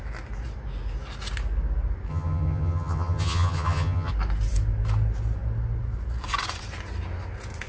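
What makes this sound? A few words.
book pages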